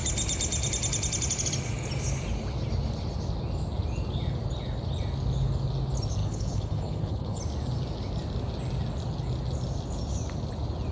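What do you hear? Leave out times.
Outdoor swamp ambience: a steady low rumble and hum under scattered bird chirps.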